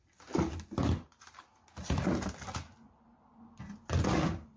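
Scentsy wax bar packs in plastic wrap being taken from a box and set down on a tabletop: a handful of separate knocks and short handling noises, with pauses between.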